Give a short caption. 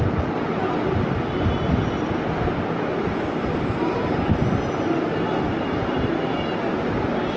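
Steady low rumbling background noise.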